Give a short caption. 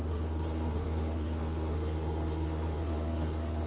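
Single-engine propeller aircraft's piston engine and propeller running steadily, heard inside the cockpit as a deep, even drone with a constant pitch.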